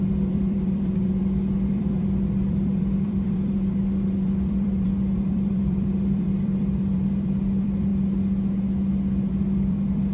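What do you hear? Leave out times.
Airbus A320's IAE V2500 turbofans at taxi idle heard inside the cabin: a steady drone with a strong low hum and rumble.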